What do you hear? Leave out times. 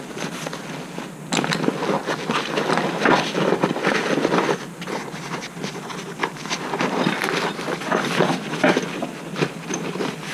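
A nylon briefcase-style plate carrier being folded up and zipped shut by hand: fabric rustling and zipper noise, with scattered clicks and knocks of its buckles and hardware.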